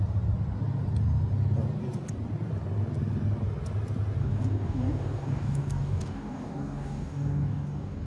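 A low, steady rumble of background noise, with a few faint ticks scattered through it.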